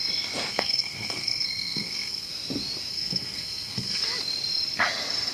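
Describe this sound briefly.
Chorus of crickets and other insects: a steady high-pitched trilling, part of it in short regular pulses, with a few soft knocks and rustles over it.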